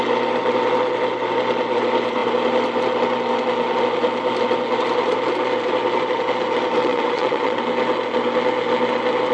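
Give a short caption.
Old drill press motor running steadily with a small drill bit cutting slowly into a metal part, a constant hum with no change in pitch. The spindle speed is much too slow for such a small bit.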